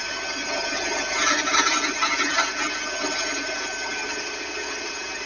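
Draper bandsaw running steadily, with a louder, rougher stretch about one and a half seconds in as its blade cuts a small strip of wood.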